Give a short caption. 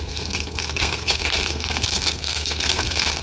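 Plastic shrink wrap on a Blu-ray case crinkling with irregular crackles as fingers pick at it and tear it off.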